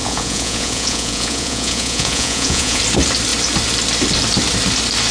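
Onion slices sizzling in hot olive oil in a nonstick pan: a steady frying crackle, with a few knocks as the spatula moves them in the pan.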